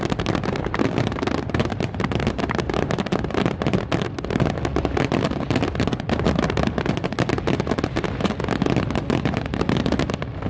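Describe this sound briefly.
Aerial fireworks going off in a rapid, continuous barrage.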